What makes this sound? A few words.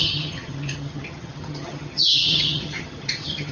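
bird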